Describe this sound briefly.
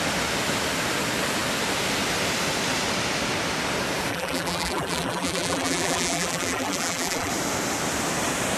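Gjárfoss waterfall pouring into its plunge pool: a steady, even rushing of falling water.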